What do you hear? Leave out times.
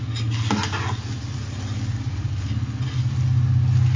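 Spatula stirring and scraping sweet zarda rice in a nonstick wok.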